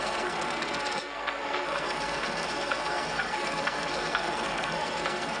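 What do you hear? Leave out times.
Milling machine running with an end mill cutting into a metal bracket blank held in a vise.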